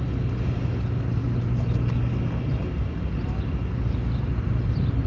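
Steady low drone of distant diesel locomotives, CP's GE ES44AC units leading a freight train still far off, with scattered faint high chirps over it.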